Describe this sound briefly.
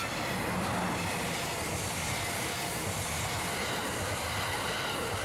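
E001 series 'TRAIN SUITE Shiki-shima' train passing close by: the sound swells.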